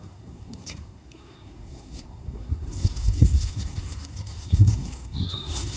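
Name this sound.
rustling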